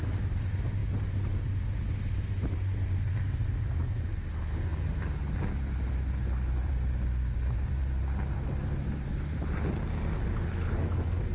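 An off-road 4x4 driving steadily along a snow-covered road: a low, even rumble of engine and tyres on snow, with wind buffeting the microphone.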